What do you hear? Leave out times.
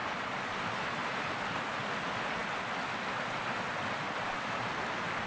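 Shallow, rocky mountain river running steadily over and around rocks: an even rush of water with no breaks or distinct splashes.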